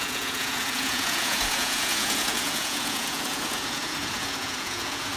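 HO scale model trains running on the layout track: a steady whir of small electric locomotive motors and wheels rolling on the rails, even in level throughout.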